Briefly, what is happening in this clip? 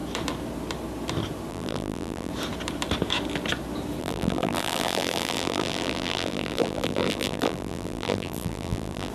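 Gift packaging being handled: scattered light clicks and taps.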